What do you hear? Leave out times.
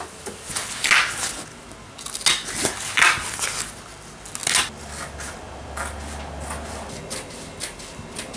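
Scissors cutting along the edge of a piece of grey woven fabric.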